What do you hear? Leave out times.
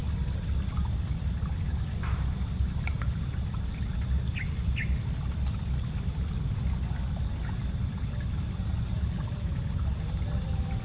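Riverbank ambience.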